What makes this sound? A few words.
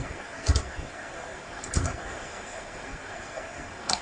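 computer keyboard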